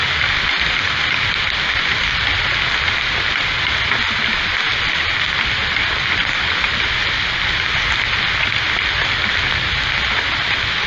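Steady rain falling, an even hiss with scattered sharp ticks of single drops.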